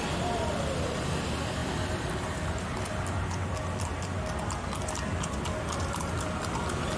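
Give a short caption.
Horses' hooves clip-clopping on the asphalt as horse-drawn passenger carts trot past.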